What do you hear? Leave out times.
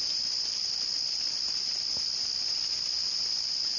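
Steady high-pitched trilling of insects chorusing in the background, with a few faint isolated ticks.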